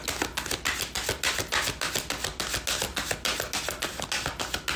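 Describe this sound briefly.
A deck of tarot cards being shuffled by hand.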